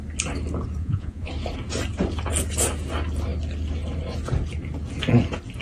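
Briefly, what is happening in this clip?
Close-miked biting and chewing of corn on the cob: soft, scattered wet mouth clicks and small crunches.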